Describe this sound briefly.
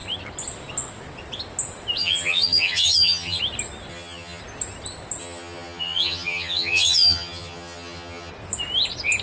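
Small finches calling: repeated short, sharp chirps and twittering phrases scattered throughout, with a thin, high, pulsing trill that starts and stops.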